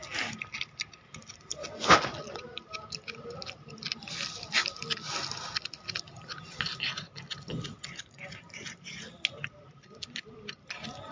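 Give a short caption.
Cat chewing raw chicken: irregular wet clicks and crunches as it bites and tears at the meat.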